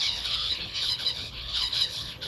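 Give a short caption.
A flock of zebra finches calling.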